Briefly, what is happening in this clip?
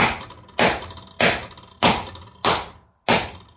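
Hammer blows on a soft wooden block laid over a steel wear ring, driving the ring into a 1950 Farmall Cub's front wheel hub.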